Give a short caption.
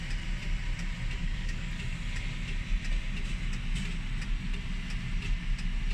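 Heavy truck diesel engine idling with a steady low rumble.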